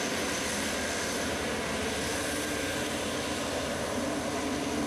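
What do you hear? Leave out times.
The twin Pratt & Whitney PT6A-42 turboprop engines of a Beechcraft B200T Super King Air running as it taxis: a steady propeller hum under a high turbine whine.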